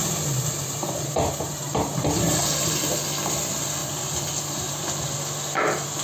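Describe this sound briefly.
Okra being scraped from a bowl with a wooden spoon into a pot of meat, onion, tomato paste and chickpeas frying in oil, over a steady sizzle.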